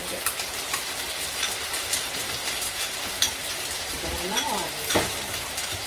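Chicken sizzling as it stir-fries in a pan, with a steady frying hiss and many scattered sharp crackles and clicks from spattering fat and the stirring utensil.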